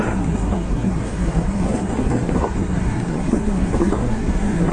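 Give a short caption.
Steady road noise of a car driving on a highway, heard from inside the cabin: engine and tyre rumble with light knocks.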